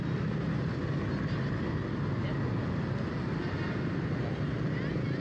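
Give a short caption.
Heavy motorbike and scooter traffic: many small engines running and passing at once, blending into a steady, loud wash of road noise.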